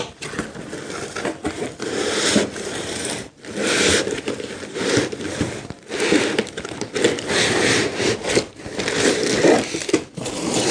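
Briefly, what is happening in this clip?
Cardboard laptop box being opened by hand.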